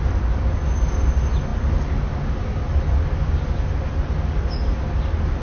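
Steady outdoor background noise, mostly a low rumble, with a few brief faint high chirps.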